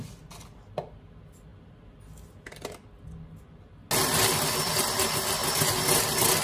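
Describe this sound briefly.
A small utensil clinking and scraping in a ceramic bowl of instant coffee and sugar.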